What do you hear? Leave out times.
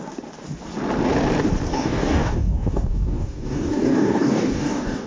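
Wind rushing over an action camera's microphone while riding down a groomed ski slope, mixed with the hiss of a snowboard sliding over snow; the noise swells and fades several times as the board turns.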